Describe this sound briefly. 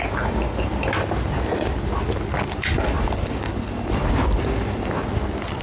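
Close-miked eating: a person biting and chewing food, with wet mouth sounds and irregular sharp crunchy clicks.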